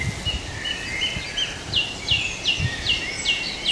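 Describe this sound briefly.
Small birds chirping and singing in quick, overlapping trills.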